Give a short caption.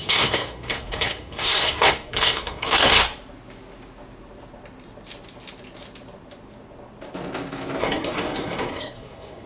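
Kitchen clatter of dishes and utensils.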